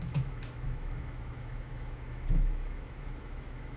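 A few light clicks from a computer mouse and keyboard, three close together near the start and a louder one with a low thump about two and a half seconds in, over a low steady hum.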